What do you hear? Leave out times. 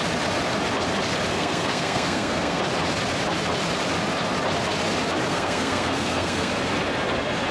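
Ikawa Line train running across a steel bridge, its wheels clattering steadily on the rails as it draws close.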